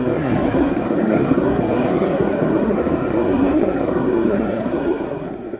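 A tram running along its rails, a steady low rumble that fades away near the end, with faint short high chirps above it.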